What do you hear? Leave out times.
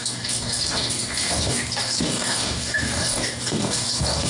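Aquarium water trickling and splashing, with scattered small clicks and a few soft knocks.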